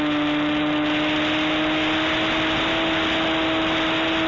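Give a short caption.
Motor and propeller of an RC model DG1000 glider, heard loud from a camera mounted on the plane.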